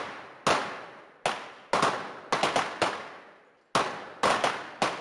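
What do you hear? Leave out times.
.45 ACP pistols (1911s) firing along a line of booths.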